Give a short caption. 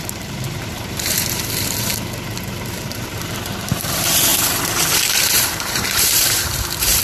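Dry fallen palm fronds and grass rustling and crunching underfoot and under a hand.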